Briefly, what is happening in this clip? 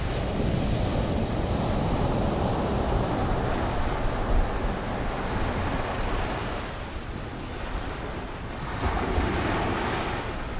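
Sea surf breaking and washing up the beach, with wind buffeting the microphone.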